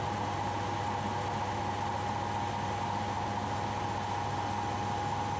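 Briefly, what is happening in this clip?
Vehicle engine idling steadily with the air conditioning switched on and its compressor running, a steady high whine held over the drone.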